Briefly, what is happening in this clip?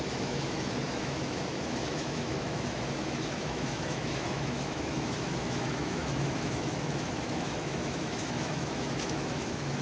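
Industrial popcorn production line running: steady machinery noise from the hot-air popping equipment and conveyors, with a couple of light clicks.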